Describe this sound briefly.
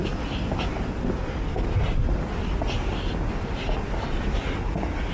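Footsteps of a person walking on pavement.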